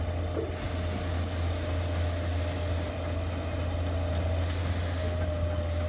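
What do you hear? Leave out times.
Caterpillar D6D crawler dozer's six-cylinder diesel engine running steadily under load as it tows a scraper box that is cutting and loading topsoil.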